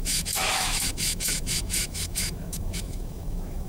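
Rolling pin rolling out a roti of wheat dough on a rolling board: a rhythmic rubbing, about four to five strokes a second, that stops about two and a half seconds in.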